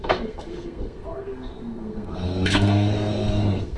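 A cow mooing once, a single low call of about a second and a half that drops in pitch as it ends. A short click comes near the start.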